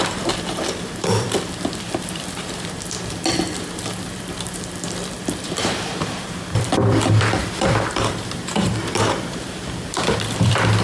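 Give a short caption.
Wire whisk stirring flour into pumpkin loaf batter in a glass bowl.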